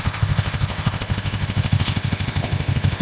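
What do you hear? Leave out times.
Honda Rebel 250's single-cylinder engine idling steadily through its stock exhaust.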